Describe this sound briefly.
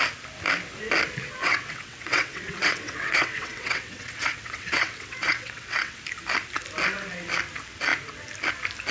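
A person chewing a mouthful of rice and besan curry.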